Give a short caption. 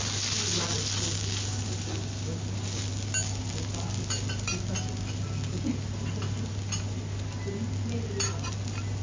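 Metal teppanyaki spatulas clicking and scraping on a hot iron griddle while food sizzles, over a steady low hum.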